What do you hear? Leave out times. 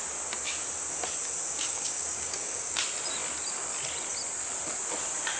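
A steady, high-pitched insect chorus runs unbroken.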